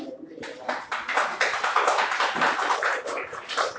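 A small group of people clapping by hand, the applause building about a second in and carrying on.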